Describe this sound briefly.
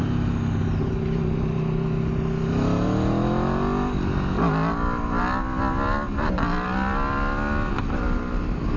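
Aprilia Tuono V4 1100's V4 engine heard from the rider's seat: running steadily.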